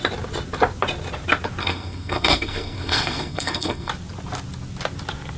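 Scattered light clicks and knocks as a replacement power supply circuit board is handled, lowered into the iMac's aluminium case and pressed into place, with one sharper click about two seconds in.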